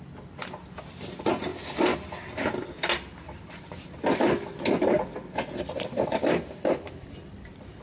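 Hand-handling noise as a Comet APS 41 diaphragm pump is worked loose from its gasoline engine: a run of irregular clunks, knocks and scrapes of the pump body and its fittings, starting about a second in and stopping a couple of seconds before the end.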